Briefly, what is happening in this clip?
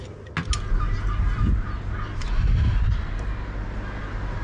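Light handling noises, scattered small clicks and knocks of plastic water-pipe fittings being worked by hand, over a low steady rumble.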